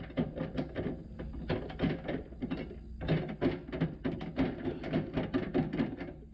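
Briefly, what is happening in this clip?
Steel being hammered to break a rust-seized PTO shaft free.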